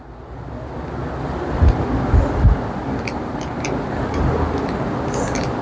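A duster wiping marker off a whiteboard: a steady rubbing, with a few dull knocks a little after two seconds in.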